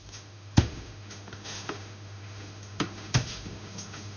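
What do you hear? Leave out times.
Chef's knife on a plastic cutting board as garlic cloves are crushed and peeled.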